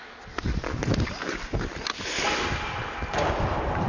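Hockey skates striding on rink ice and a stick working a puck, with a run of sharp clicks and knocks in the first two seconds as a snap shot is taken, then a long scraping hiss of skate blades stopping on the ice.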